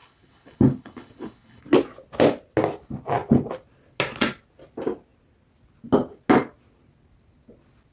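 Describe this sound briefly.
Metal ice cream scoop scraping through frozen ice cream in a plastic tub and knocking against a glass bowl: a series of sharp clinks and knocks.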